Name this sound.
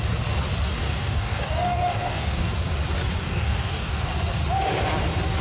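baby monkey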